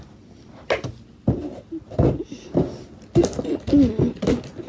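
Scattered light clicks and knocks from handling a plastic action figure and its clear plastic packaging tray, with a few short murmured vocal sounds in the second half.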